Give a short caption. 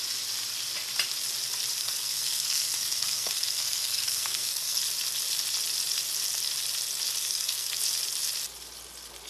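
Pieces of ribbon fish sizzling steadily in oil in a cast-iron skillet, with occasional sharp clicks and pops as a metal spatula scrapes and turns them.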